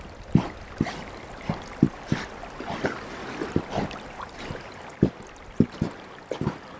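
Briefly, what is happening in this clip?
A small mountain creek running and trickling, a steady rushing hiss with irregular gurgles and splashes.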